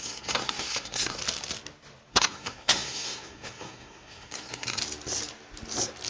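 Plastic candy wrapper crinkling and crackling as it is handled, with two sharper clicks about two and two and a half seconds in.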